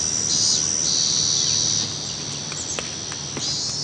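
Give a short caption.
Outdoor insect ambience.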